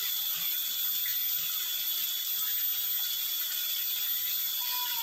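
Steady outdoor background at a pond bank: an even high hiss with a thin, steady high-pitched tone, and a faint tick about two and a half seconds in.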